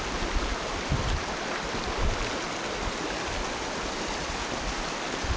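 Shallow creek water running steadily over a cobble bed, a continuous rushing babble, with a few short low bumps.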